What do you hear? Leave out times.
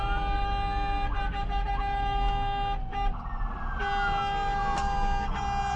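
Fire engine siren heard from inside the cab.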